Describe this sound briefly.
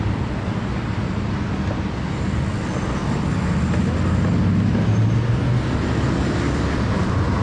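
Road traffic on a city street.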